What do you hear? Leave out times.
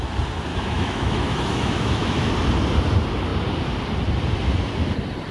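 Surf breaking and washing up a sandy beach, with wind buffeting the microphone.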